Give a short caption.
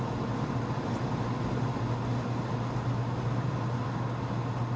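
Car cabin noise at highway speed: steady engine drone and tyre and road rumble.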